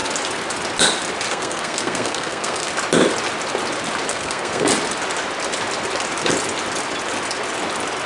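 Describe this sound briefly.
Tire irons and a knobby dirt bike tire being worked onto a spoked wheel rim: scattered knocks and clinks.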